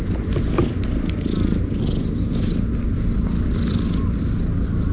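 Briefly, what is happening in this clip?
Stray cat purring steadily close by while being stroked.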